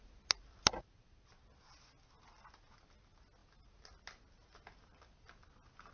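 Two sharp clicks about half a second in, then quiet rustling and light ticks of paper gaskets and small plastic parts bags being handled on a workbench.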